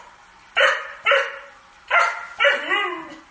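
Husky barking repeatedly, six loud barks about half a second to a second apart; one about two and a half seconds in is drawn out with a wavering pitch.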